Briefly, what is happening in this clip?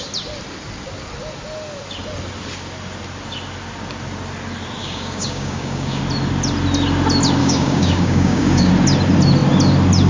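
Songbirds chirping and twittering outdoors.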